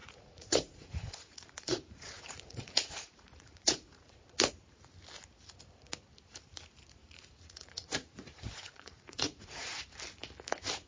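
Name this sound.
slime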